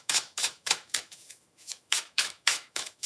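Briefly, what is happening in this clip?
A deck of tarot cards being hand-shuffled.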